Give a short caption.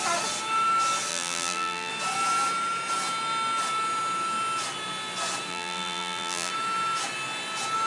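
Small motor of a wall-climbing Spider-Man toy running as it clings to and crawls over a wall, a steady high whine. It is broken by repeated short bursts of hiss.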